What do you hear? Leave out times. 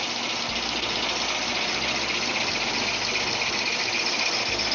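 Tissue paper glue lamination machine running: steady mechanical noise from its rollers and paper web.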